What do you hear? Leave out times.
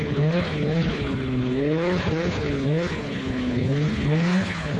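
Ski-Doo Summit X 800 snowmobile engine under way, revving up and falling back again and again as the throttle is worked, with a few longer easing-off glides where the pitch sinks slowly. A steady rush of track and snow noise runs beneath it.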